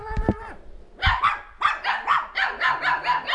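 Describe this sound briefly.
Several young dogs and puppies barking and yapping in rapid, overlapping bursts.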